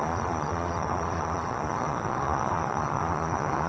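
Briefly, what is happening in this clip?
Insects trilling steadily at a high pitch over an even outdoor background hiss.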